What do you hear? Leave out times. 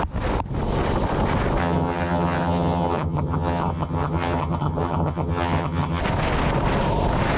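Sprint go-kart engine running at speed, its pitch rising and falling with the throttle, under heavy wind noise on the microphone. The sound cuts out briefly many times.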